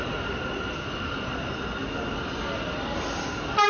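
New York City subway train rumbling into an underground station, with a thin steady squeal over the running noise. Near the end the train's horn sounds a short, loud blast.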